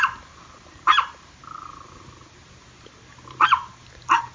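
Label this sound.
dog barking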